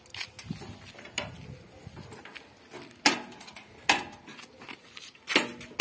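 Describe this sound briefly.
Metal clicks and clanks from the handlebar and its fittings on a walk-behind tractor being worked by hand.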